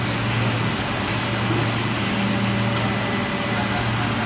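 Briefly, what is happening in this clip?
Steady low hum and hiss of a running plastic injection moulding machine in a factory hall, constant with no strokes or breaks.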